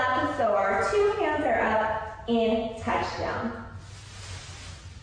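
A woman speaking in several short phrases, then, about three seconds in, a softer, even noise with no voice in it.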